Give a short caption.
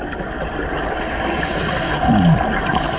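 Underwater sound of a scuba diver breathing through a regulator.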